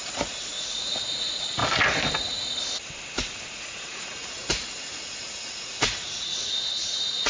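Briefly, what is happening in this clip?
Forest insects making a steady high buzz.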